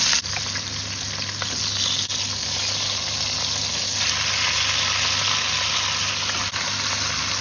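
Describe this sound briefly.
Lamb browning in hot fat in an enamelled cast-iron pot, sizzling steadily.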